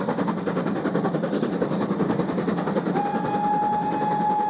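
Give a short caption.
BR Standard Class 9F 2-10-0 steam locomotive 92134 and its coaches passing, a steady loud rush of locomotive and train noise.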